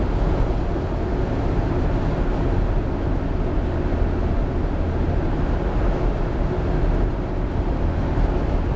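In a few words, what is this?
car interior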